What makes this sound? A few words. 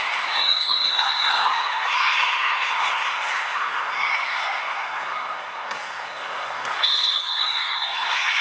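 referee whistle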